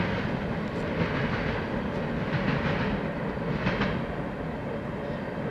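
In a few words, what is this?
freight train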